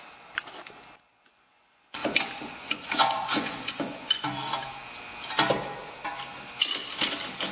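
Ratchet wrench clicking and metal clinking and scraping as a brake piston wind-back tool screws the rear caliper piston back into its bore. The piston has to be rotated in, not pushed. The sound drops out for about a second, then the irregular clicks and clinks run on, some with a short metallic ring.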